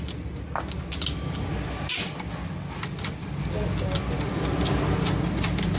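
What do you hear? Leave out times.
Hand tools and metal engine parts knocking and clicking during engine assembly: a few sharp knocks.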